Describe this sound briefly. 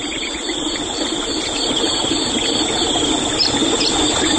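Insects chirring steadily in a high pitch, fading in gradually from near silence and growing louder, with a couple of faint clicks.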